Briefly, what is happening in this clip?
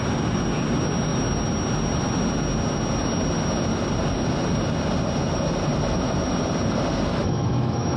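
Cirrus Vision Jet's single Williams FJ33 turbofan heard from inside the cabin.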